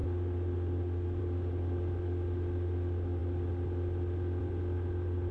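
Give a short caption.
Mercury 9.9 outboard motor running steadily at a constant speed, pushing an aluminum jon boat along the river.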